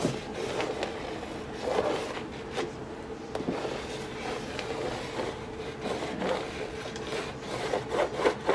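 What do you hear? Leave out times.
Sponge-tipped acrylic ink marker rubbing and scraping across a canvas textured with modeling paste, in short irregular strokes with a few sharper taps. A steady low hum runs underneath.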